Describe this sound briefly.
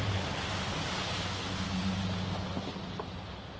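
Lifted Chevrolet Silverado pickup fording a shallow creek.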